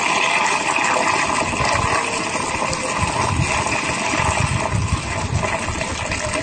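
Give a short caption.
Liquid poured from a bucket through a plastic-bottle funnel and pipe into a plastic barrel.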